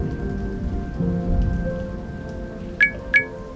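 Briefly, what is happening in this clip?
Rain falling, with low thunder rumbles and soft held tones underneath.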